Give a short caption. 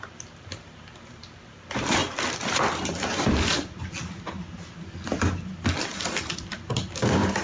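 A cardboard shipping box being opened by hand: packing tape slit with a box cutter and torn off, flaps folded open, and a paper manual and bubble-wrap packing handled. Bouts of rustling, crinkling and tearing with short pauses between.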